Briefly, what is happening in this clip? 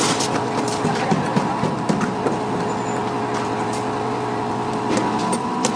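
Heavy construction machinery's diesel engine running steadily.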